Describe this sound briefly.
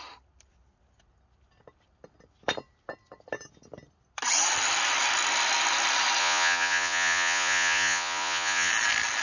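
DeWalt cordless angle grinder grinding rust off a steel brake caliper bracket, running under load with a steady high whine.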